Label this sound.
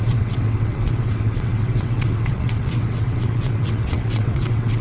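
paintbrush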